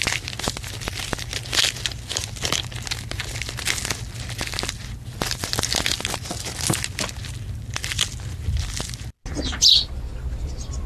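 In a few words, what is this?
sparrow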